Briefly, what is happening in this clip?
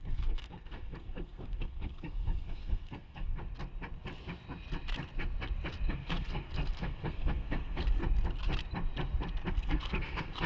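Steam locomotive No. 152 pulling a passenger train, its exhaust chuffing in a quick, steady rhythm over hissing steam.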